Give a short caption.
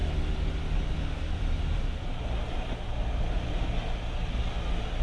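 Motorcycle engine running steadily under heavy wind noise while riding at speed on an open road.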